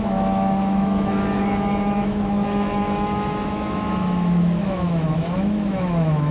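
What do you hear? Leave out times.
Honda Integra DC2's four-cylinder engine heard from inside the cabin at high revs, its pitch climbing slowly under load.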